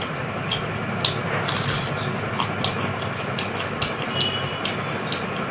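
Eating sounds of rice and mutton curry eaten by hand: irregular small clicks and taps, about two a second, over a steady background hiss.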